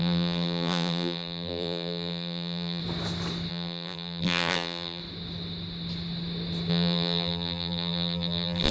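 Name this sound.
rifle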